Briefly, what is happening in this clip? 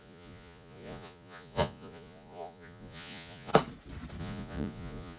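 Soapy wet clothes scrubbed by hand against a wooden-framed washboard: rhythmic rubbing and squelching with scattered clicks and knocks.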